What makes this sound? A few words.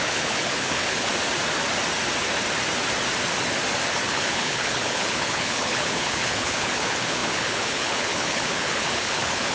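rain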